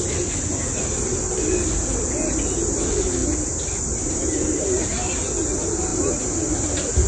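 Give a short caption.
Steady high-pitched insect trilling, like crickets.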